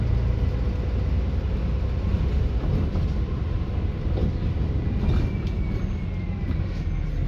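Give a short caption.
Dennis Enviro400 double-decker bus engine running, its drone changing in pitch and strength as the bus drives.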